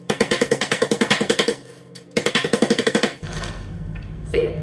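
A wooden rolling pin rapidly pounding a bar of unsweetened baker's chocolate in a zip-top plastic bag on a countertop to crush it into small pieces. The blows come in two quick runs of about ten a second with a short pause between, and stop about three and a half seconds in.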